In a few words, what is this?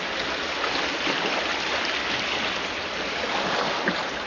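ocean waves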